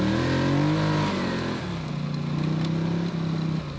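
Polaris Scrambler 850 four-wheeler engine running under way, its pitch rising and falling with the throttle. It holds a steady note for a while, then eases off just before the end.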